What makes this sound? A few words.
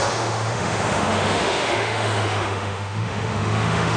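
pickup truck engine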